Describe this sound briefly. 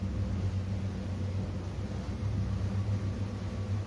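Steady low rumble and engine drone of a moving vehicle, heard from on board.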